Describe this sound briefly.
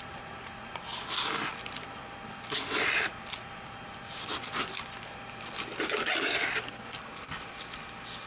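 Knife slicing raw chicken breast meat away from the rib-cage bones: a few faint, wet scraping strokes.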